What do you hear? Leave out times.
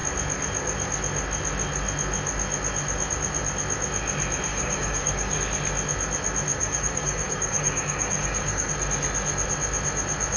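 A steady, high-pitched insect trill that keeps going without a break.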